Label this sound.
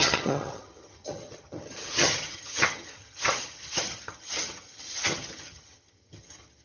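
rubble scraping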